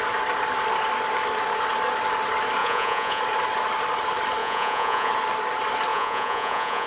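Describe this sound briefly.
Thick tomato-based meat and vegetable stew simmering in a pan on an induction cooktop.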